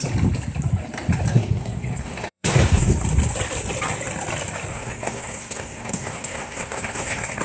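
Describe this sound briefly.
Heavy thunderstorm rain pouring steadily, with gusts of wind buffeting the microphone in low rumbling swells.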